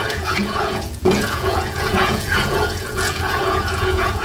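Cooking oil heating in a wok on the stove, with a steady hiss.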